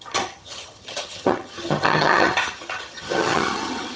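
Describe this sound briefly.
Heavy canvas bag and its metal strap hardware being handled on a table: rustling, knocks and sharp metal clicks.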